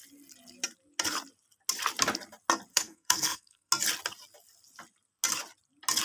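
Metal spatula scraping and clattering against a metal kadai while boiled potato pieces are stirred and tossed into the fried masala. Short, irregular strokes come about two a second.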